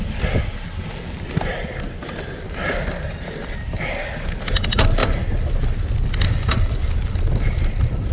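Cyclocross bike ridden over a wet, muddy course, with wind rumbling on the microphone, growing louder about halfway. The rider's heavy breathing comes about once a second, and a few sharp rattling clicks from the bike come in the second half.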